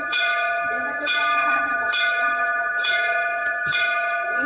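Hanging temple bell rung by hand, struck about once a second, each stroke ringing on into the next.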